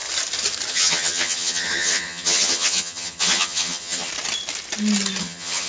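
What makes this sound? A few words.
aluminium foil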